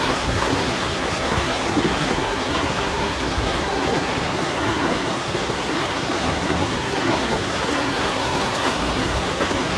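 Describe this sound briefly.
Shallow creek water rushing steadily over stones in a narrow stone-walled channel.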